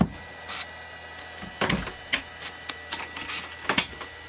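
Several sharp wooden knocks and clicks as the boat's cabin floorboards are handled over the open bilge, over a steady electrical hum.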